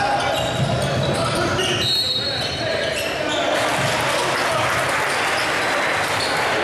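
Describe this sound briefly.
Basketball game in a large gymnasium: the ball bouncing on the hardwood court amid a constant mix of player and spectator voices, all echoing in the hall.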